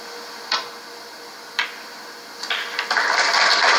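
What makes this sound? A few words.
snooker balls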